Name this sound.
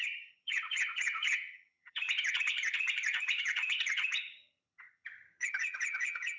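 bulbul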